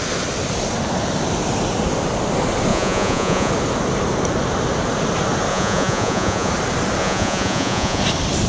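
Ocean surf on a beach, a steady wash of noise, with wind on the microphone.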